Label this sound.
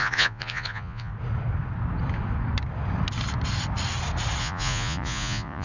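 spray paint can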